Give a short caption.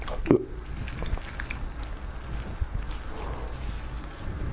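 Clear plastic-gloved hands handling and lifting a piece of glazed red-braised pork belly, close to the microphone. Soft wet handling noise with scattered small clicks and glove crinkle.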